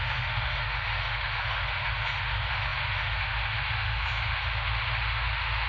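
BS-IV diesel engine of an SML Samrat GS tipper truck idling steadily, heard from inside the cab as an even low rumble with a hiss over it.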